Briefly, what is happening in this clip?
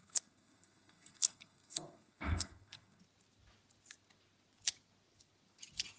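Bearded dragon biting and chewing a strip of green vegetable: irregular sharp, crunchy clicks.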